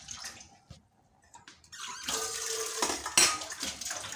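Liquid sloshing and splashing with clinks of steel utensils against dishes. The sound drops out briefly about a second in, then comes back fuller with a sharp clink near the end.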